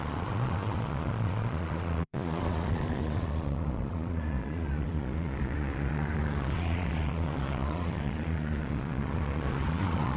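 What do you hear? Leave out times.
Outdoor urban ambience: a steady low engine drone over a wash of traffic noise.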